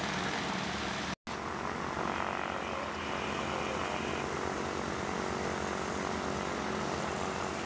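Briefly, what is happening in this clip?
Steady aircraft noise.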